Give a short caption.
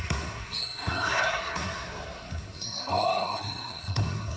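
Indoor volleyball play in an echoing sports hall: players talking and calling to each other, the ball being struck and bouncing off the floor in sharp knocks, and sneakers squeaking briefly on the wooden court.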